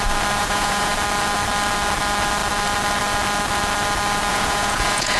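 Steady electrical hum with a faint hiss: the recording's background noise between narration, with several steady tones.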